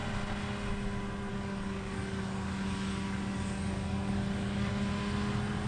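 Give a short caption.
Claas Lexion 8900 combine harvester working under load in grain: a steady engine drone at an even pitch mixed with the rushing noise of the threshing machinery.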